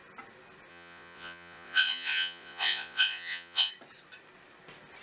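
A metal spoon scraping and clinking against a ceramic bowl as grated carrot is served out of it. The clinks come as a quick run of sharp, ringing strikes, about six or seven of them, between about one and a half and three and a half seconds in.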